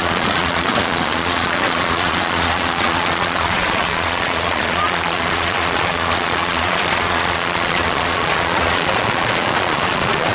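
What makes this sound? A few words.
stream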